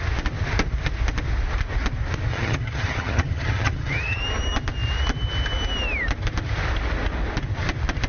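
Festival fireworks going off in rapid, continuous volleys: many sharp bangs close together over a deep steady rumble. A single high whistle, about two seconds long, rises, holds and falls near the middle.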